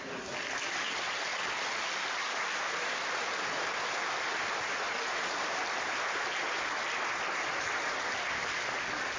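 Audience applauding: steady clapping that builds about half a second in and begins to ease off near the end.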